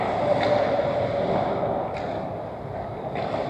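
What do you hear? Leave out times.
Ice skates scraping and gliding on rink ice, with hockey sticks and pucks clacking now and then.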